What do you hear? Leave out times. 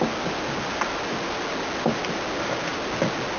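Hands kneading pizza dough in a stainless steel mixing bowl.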